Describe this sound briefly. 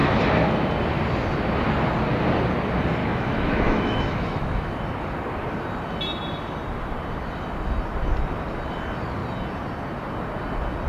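Boeing 787-8's Rolls-Royce Trent 1000 turbofans at takeoff thrust as the airliner lifts off and climbs past.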